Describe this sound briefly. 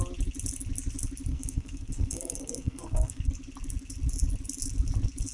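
Dry leaves and twigs rustling and crackling as kindling is handled and a small wood fire is lit between stones, with irregular low bumps and a steady low hum underneath.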